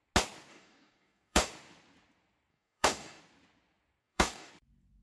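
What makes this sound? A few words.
pistol gunshot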